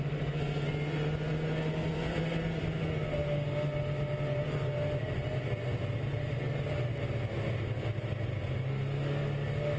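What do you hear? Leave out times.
Ski-Doo MXZ 380 snowmobile's two-stroke engine running at a steady trail cruise.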